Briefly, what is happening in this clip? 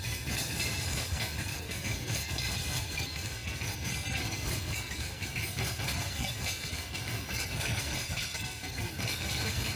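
Freight train's flatcars rolling past at steady speed: a continuous low rumble with wheels clattering over the rails.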